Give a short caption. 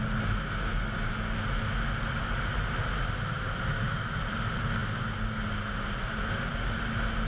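Suzuki GSX-R 750's inline-four engine running at a steady cruise, its note drifting gently up and down, under a constant rush of wind and road noise.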